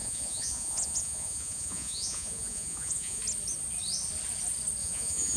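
Thin, high bird chirps: a rising chirp about every two seconds, with short faint cheeps between, over a steady high-pitched whine.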